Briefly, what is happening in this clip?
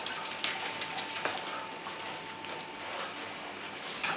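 Brown bear cubs moving about on a tiled floor, with scattered clicks and knocks and short animal calls.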